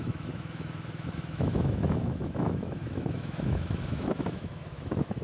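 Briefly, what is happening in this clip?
Motorcycle engine running while riding over a bumpy dirt track, with irregular knocks and rattles from the jolts.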